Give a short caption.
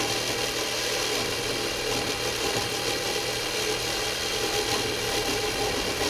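Reciprocating saw running steadily as it cuts through a tightly rolled coil of galvanized steel hardware cloth.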